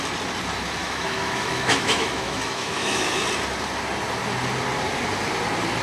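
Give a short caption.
Dresden suspension railway running.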